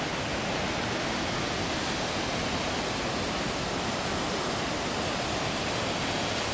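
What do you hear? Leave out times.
Akiu Great Falls and the rocky rapids below them: a steady, even rush of falling and tumbling water.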